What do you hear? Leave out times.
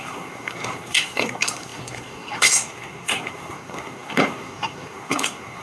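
A person eating rice and chicken curry by hand, chewing with many short, sharp, wet mouth clicks and smacks at an irregular pace.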